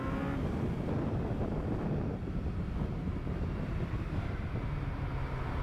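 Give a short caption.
Motorcycle engine pulling away several times, its pitch rising with each pull and dropping back, over loud steady wind and road noise on the helmet microphone.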